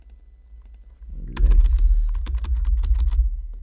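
Typing on a computer keyboard: a few scattered key clicks, then a quick run of keystrokes from about one and a half seconds in, with a low rumble underneath.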